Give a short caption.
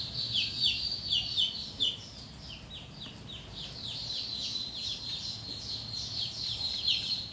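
A small group of ducklings peeping almost without pause.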